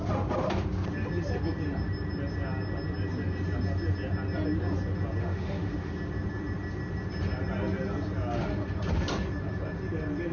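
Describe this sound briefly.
Steady electrical and ventilation hum inside a stationary Transilien commuter train carriage.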